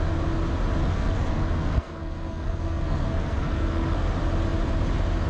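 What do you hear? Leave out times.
Walt Disney World monorail running along its beam, heard from inside the car.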